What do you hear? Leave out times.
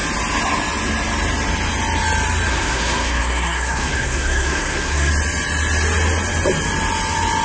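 Aerosol can of engine cleaner hissing as it sprays over an engine bay.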